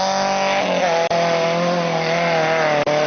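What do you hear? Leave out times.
Rally car engines run hard at high revs. The note climbs and drops back sharply with each upshift as a car accelerates away.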